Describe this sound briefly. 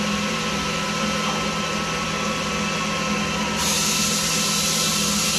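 Steady electric machinery hum with a thin high whine from the CNC router setup.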